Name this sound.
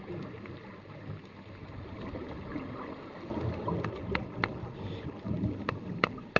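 scuba bubbles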